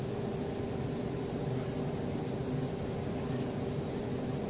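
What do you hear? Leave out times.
Steady running noise of a BOPP tape coating machine line: a continuous mechanical hum with several steady tones over an even hiss, unchanging throughout.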